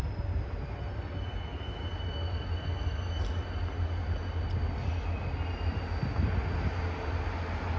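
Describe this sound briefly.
Wheeling & Lake Erie EMD SD40-2 and SD40-3 two-stroke diesel locomotives pulling a freight train out of a yard.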